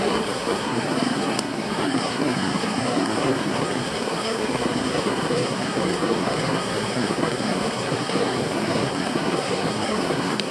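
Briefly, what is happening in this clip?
Steady rushing of a river flowing over its rocky bed.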